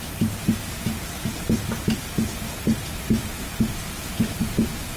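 Dry-erase marker writing on a whiteboard: a run of soft, short taps and strokes, about two or three a second.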